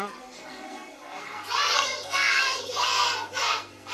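A roomful of young children calling out together in chorus, in loud rhythmic phrases, starting about one and a half seconds in over a steady low hum. Just before, a man's voice is heard briefly at the start.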